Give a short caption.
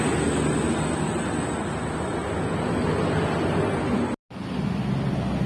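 Light diesel trucks and a minibus passing on the road.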